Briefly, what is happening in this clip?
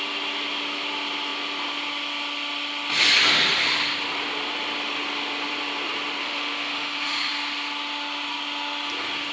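Montorfano GE14 CNC wire bending machine running.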